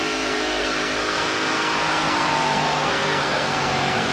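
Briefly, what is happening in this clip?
Supercharged V8 of a two-wheel-drive funny-car pulling truck running at full throttle under the load of a pulling sled.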